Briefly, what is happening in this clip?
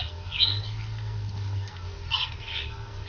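Guinea pigs squeaking.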